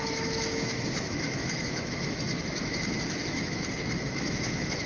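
Steady running noise and rattle of a moving passenger train, heard at its open coach door, with a train horn's held note ending about half a second in.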